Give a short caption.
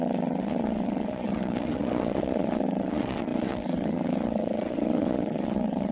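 A steady low mechanical drone with a constant hum, like engine or road noise heard from inside a moving vehicle, with faint rustling on top.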